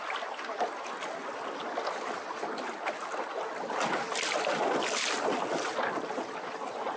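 Small boat under way through choppy water: waves slapping and splashing against the hull, with wind on the microphone. The splashing is louder for a couple of seconds around the middle.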